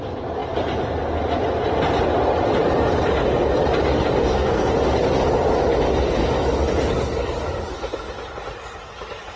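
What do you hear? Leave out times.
Kintetsu electric trains passing at speed, wheels clacking over the rail joints.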